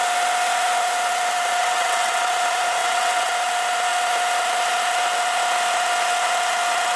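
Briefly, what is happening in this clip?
WEN 40-volt brushless battery chainsaw cutting steadily through a hardwood log with no weight put on it: a loud, even electric whine of motor and chain.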